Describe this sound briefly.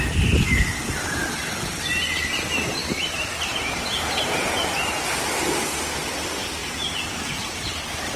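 Outdoor nature ambience.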